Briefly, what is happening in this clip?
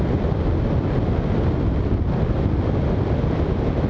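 Steady wind rush on the microphone mixed with the road noise of a vehicle cruising at highway speed. The noise runs unbroken, with no changes in speed or gear.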